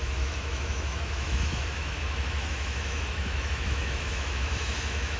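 Metro-North electric commuter train rolling slowly through the station tracks, a steady low rumble.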